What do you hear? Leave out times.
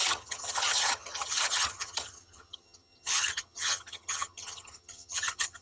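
Fingers pressing into and pulling at sticky slime and soft foam clay, giving irregular crackling clicks and crunches with brief quiet gaps.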